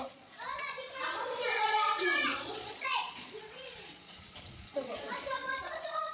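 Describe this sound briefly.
Casual chatter of several women and children's voices talking over one another, none of it clear enough to follow.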